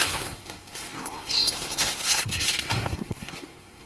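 Plastic film crinkling in several short bursts as it is pulled off a container, with a faint knock about three seconds in.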